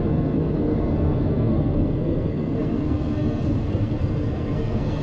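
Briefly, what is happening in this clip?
Double-stack intermodal container train passing close by, its steel wheels running steadily and loudly on the rails.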